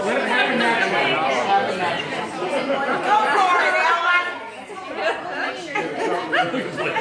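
Several people talking at once: indistinct overlapping chatter that eases briefly about four and a half seconds in.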